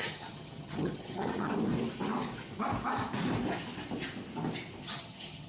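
Small dog making short, irregular excited noises while it attacks a large inflatable play ball.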